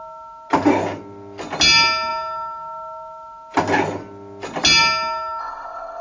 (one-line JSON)
{"description": "belfry of stafsäter herrgård, recorded inside the belfry.\nstafsäter recordings.\nrecorded july, 2008.", "latitude": "58.29", "longitude": "15.67", "altitude": "106", "timezone": "GMT+1"}